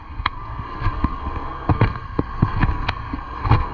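Honda ADV150 scooter riding slowly over a rough, muddy dirt road: irregular knocks and rattles as it jolts over bumps, about seven in four seconds, over a steady low rumble.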